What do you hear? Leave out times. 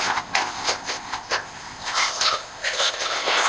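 Irregular crunching, cracking and knocking, like wood or camp gear being handled and broken.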